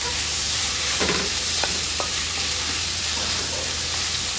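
Diced potatoes with tuna, tomato and chiles sizzling steadily in a nonstick frying pan as a wooden spatula stirs them, with a few light scrapes and taps of the spatula against the pan.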